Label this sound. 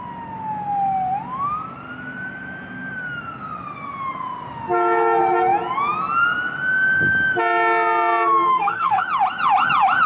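ambulance siren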